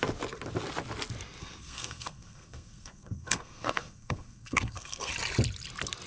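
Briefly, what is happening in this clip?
Kayak handling noise: irregular hard knocks and clicks with rustling, over a low rumble.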